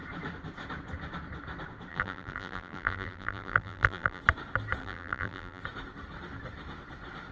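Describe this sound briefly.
Steam-hauled heritage railway carriage running on the line, heard from an open carriage window: a steady rumble of wheels on rails.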